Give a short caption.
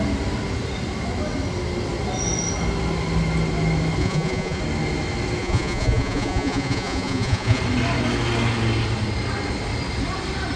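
Freight train hauled by an EF65 electric locomotive approaching along the line.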